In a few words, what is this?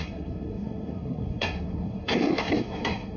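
metronome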